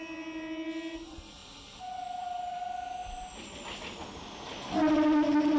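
Electric local (EMU) train sounding its horn as it approaches and runs through the station: a long blast that ends about a second in, a shorter higher note a little later, then the loudest, long blast from about four and a half seconds in as the coaches roll past with clattering wheels.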